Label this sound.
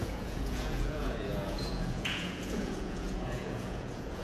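puzzle cube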